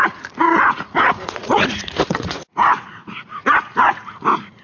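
Small chiweenie (Chihuahua–dachshund mix) barking at another dog: a rapid run of short, sharp barks, about two a second, with a brief break around two and a half seconds in.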